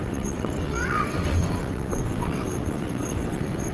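Outdoor ambience with steady high insect buzzing and repeated short chirps, and a brief bird call about a second in.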